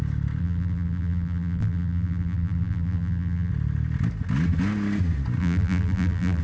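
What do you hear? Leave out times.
Snowmobile engine idling.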